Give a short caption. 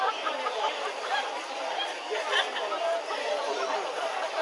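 Crowd chatter: many people talking at once, with no one voice standing out.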